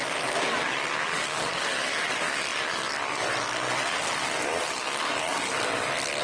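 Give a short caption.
Several motocross bikes' engines running hard around a dirt track, blending into a dense, steady buzzing drone.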